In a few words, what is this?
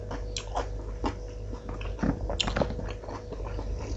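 chewing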